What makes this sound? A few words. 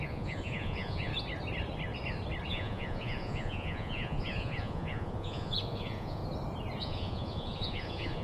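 birds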